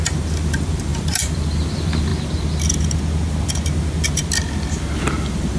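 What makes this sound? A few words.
metal parts handling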